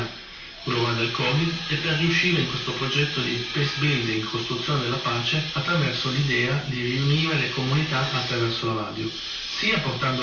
Ascolto il tuo cuore, città. I listen to your heart, city. Several chapters **SCROLL DOWN FOR ALL RECORDINGS** - “Outdoor market on Thursday in the square at the time of covid19” Soundwalk
“Outdoor market on Thursday in the square at the time of covid19” Soundwalk
Chapter CIV of Ascolto il tuo cuore, città. I listen to your heart, city.
Thursday, June 11th 2020. Walking in the outdoor market at Piazza Madama Cristina, district of San Salvario, Turin ninety-thre days after (but day thirty-nine of Phase II and day twenty-six of Phase IIB and day twaenty of Phase IIC) of emergency disposition due to the epidemic of COVID19.
Start at 11:24 a.m., end at h. 11:52 a.m. duration of recording 18’25”, full duration 28’15” *
As binaural recording is suggested headphones listening.
The entire path is associated with a synchronized GPS track recorded in the (kml, gpx, kmz) files downloadable here:
This soundwalk follows in similar steps to similar walk, on Thursday too, April 23rd Chapter LIV of this series of recordings. I did the same route with a de-synchronization between the published audio and the time of the geotrack because: